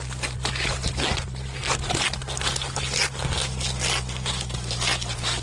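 Catfish and eel flopping and sliding on sandy concrete: irregular slaps and gritty scrapes over a steady low hum.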